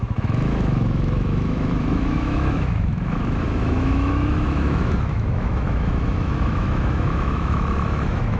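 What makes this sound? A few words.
motorcycle engine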